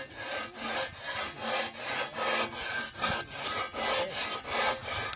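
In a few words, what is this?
scraping blade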